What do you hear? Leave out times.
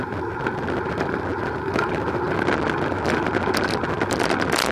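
Bicycle riding over paving slabs beside road traffic.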